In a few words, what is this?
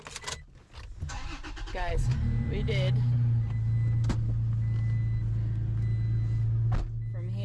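truck engine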